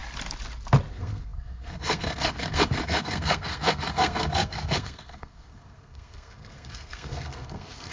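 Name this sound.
scraping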